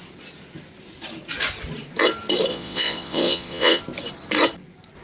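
A metal spoon scraping and clinking against a metal kadhai while stirring dry whole spices (fennel, cumin, ajwain, fenugreek, black pepper) as they are dry-roasted. The strokes come about two a second, starting about one and a half seconds in.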